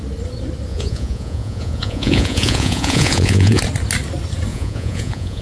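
A man's brief, low, wordless vocal sound with breath noise, loudest about three and a half seconds in, over a faint background with a few light clicks.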